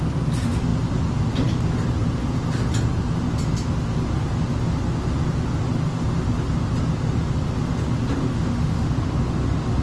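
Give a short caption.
Steady low mechanical hum, like running air-handling machinery, with scattered sharp clicks and taps of hand tools on the furnace's sheet metal and parts.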